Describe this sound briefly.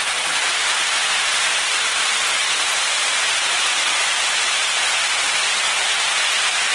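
Model trains running around a miniature railway layout: a steady, even rushing hiss from their wheels and motors on the track.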